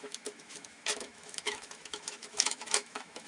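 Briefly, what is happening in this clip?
Hands taking apart a Hasee Slikroad Q310N laptop: plastic and metal parts clicking, tapping and scraping in irregular bursts, with a few sharper knocks as the chassis is handled.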